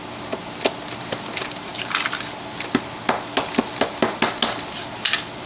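Black archival ink pad in its plastic case dabbed repeatedly onto a rubber stamp, making sharp taps. They come sparsely at first, then faster and louder from about three seconds in, a few taps a second.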